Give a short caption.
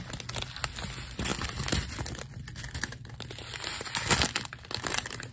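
Small clear zip-top plastic bags of diamond-painting drills crinkling and rustling as they are handled and flipped over, in irregular bursts.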